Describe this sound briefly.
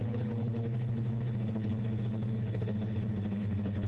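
Loud drone of a hexacopter's six electric motors and 10-inch propellers. The pitch rises and falls again and again as the throttle changes during fast, low flying.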